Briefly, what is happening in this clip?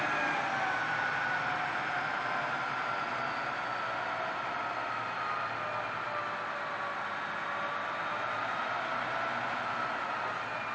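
A 1986 Kenworth C500's Cummins NTC 300 diesel running steadily while its PTO-driven hydraulic hoist lowers a roll-off container onto the bed, with a whine that slowly wavers up and down in pitch.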